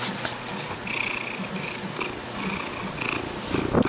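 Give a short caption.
A pet cat purring softly close to the microphone in slow breath-by-breath cycles.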